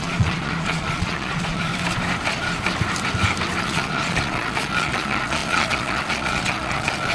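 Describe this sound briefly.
Boston Dynamics Spot robot dog walking on grass: a steady high whine from its leg motors, with quick ticks and taps of its feet.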